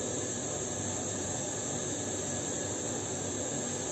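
Gas stove burner hissing steadily, with a high whine over the hiss.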